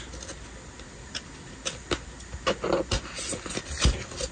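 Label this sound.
trading cards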